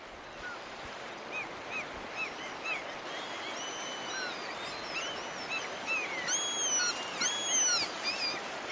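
Gulls calling: many short calls, the loudest and longest about two thirds of the way through, over the steady rush of a river.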